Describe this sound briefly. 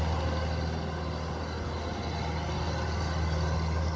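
Kubota DC-105X combine harvester's diesel engine running steadily, a low, even engine note.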